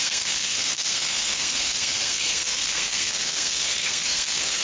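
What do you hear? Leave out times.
Heavy rain falling steadily: an even hiss of rainfall, strongest in the upper range, with many small ticks of individual drops.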